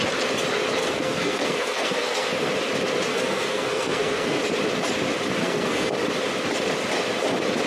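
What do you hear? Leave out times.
Express train coaches rolling over the rails, heard from on board: a steady rumble of the wheels with irregular sharp clicks as they run over rail joints and points.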